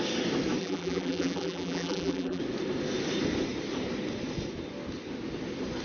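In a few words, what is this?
train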